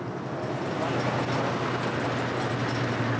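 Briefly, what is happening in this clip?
Pickup truck engine running steadily as it drives along a dirt road.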